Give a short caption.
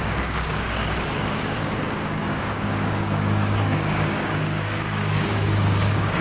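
Steady road traffic noise with motor-vehicle engines running close by.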